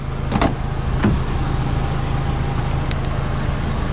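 Two sharp clicks about half a second apart as the Kia Forte Koup's door handle is pulled and the door unlatches and swings open, followed by a steady low hum in the background.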